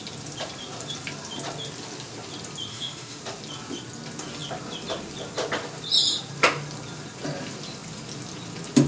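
Puris deep-frying in hot oil, a steady sizzle with small crackles, while a metal slotted spoon turns them and clicks against the frying pan, most sharply about six and a half and eight and a half seconds in.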